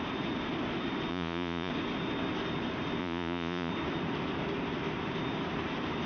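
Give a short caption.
Interior running noise in the front car of a JR West Special Rapid Service electric train travelling at speed: a steady rumble of wheels on rail with faint clicks, and a faint steady high whine over it.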